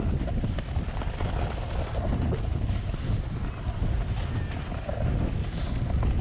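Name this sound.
wind noise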